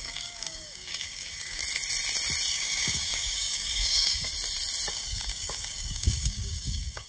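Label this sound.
sizzling meat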